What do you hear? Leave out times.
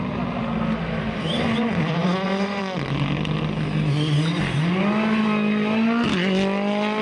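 Ford Fiesta rally car engine revving hard, its pitch climbing and dropping again and again as the driver accelerates, shifts and lifts off, with tyre squeal as the car slides through the corners.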